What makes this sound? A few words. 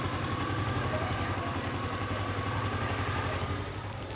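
motorcycle engine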